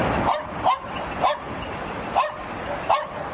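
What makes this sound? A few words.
dog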